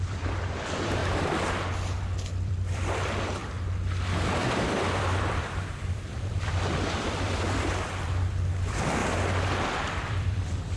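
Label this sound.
waves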